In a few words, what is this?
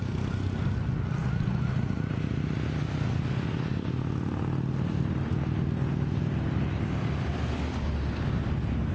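vehicle siren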